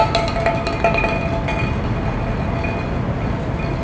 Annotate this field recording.
The Station Square at night, Sony ECM-MS907, Sony Hi-MD MZ-RH1